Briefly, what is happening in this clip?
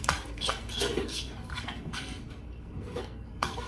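People eating at a table: chewing and lip-smacking, with forks and spoons clicking against bowls. The sound is a steady string of short, sharp clicks.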